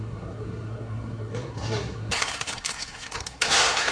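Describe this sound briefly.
A low steady hum.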